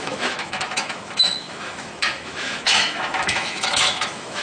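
A slotted flat-head screwdriver hooking and prying at the steel coil springs that hold a snowmobile exhaust on: small metallic clicks and scrapes, one sharp ringing click about one and a half seconds in, and louder metal rattles about three and four seconds in.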